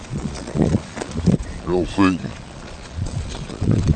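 Indistinct voices of people talking, with scattered knocks and rustles.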